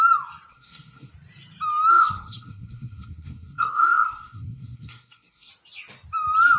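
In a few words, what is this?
animal call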